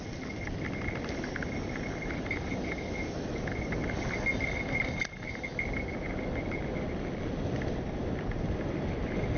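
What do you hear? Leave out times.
Wind buffeting a helmet-mounted camera while mountain bike tyres rumble over a dry dirt trail at speed, with a steady high-pitched buzz running through the noise.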